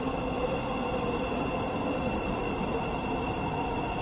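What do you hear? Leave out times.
Thameslink Class 700 electric multiple unit pulling in and braking: a whine that slowly falls in pitch over the rumble of the wheels.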